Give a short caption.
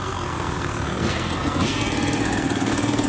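1999 Honda CR250R's 250 cc single-cylinder two-stroke engine running.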